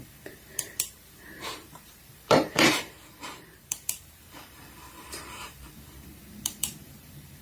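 Handling noise from a hand-held phone: sharp clicks, mostly in pairs about a quarter second apart, four pairs in all, the loudest about two and a half seconds in, with near quiet between them.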